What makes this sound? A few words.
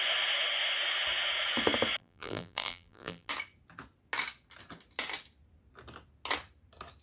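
grill sizzle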